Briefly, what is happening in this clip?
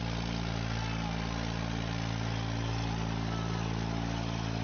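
New Holland 3630 tractor's three-cylinder diesel engine running steadily under heavy load as it drags a chained disc harrow through the soil.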